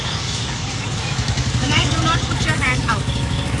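Steady low rumble of a moving auto-rickshaw and the traffic around it on a busy street, heard from inside the open cabin, with snatches of voices about halfway through.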